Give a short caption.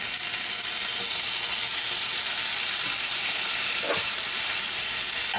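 Pre-blanched Brussels sprouts sizzling in hot fat in a nonstick frying pan as they pan-roast.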